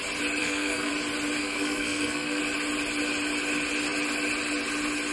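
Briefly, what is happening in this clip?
Steady machine hum with a low drone, heard from inside a moving Ferris wheel gondola.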